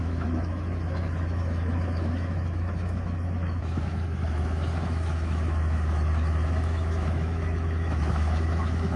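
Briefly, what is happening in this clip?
Bulldozer's heavy diesel engine running steadily as it works, with a strong low drone; its level drops a little a few times.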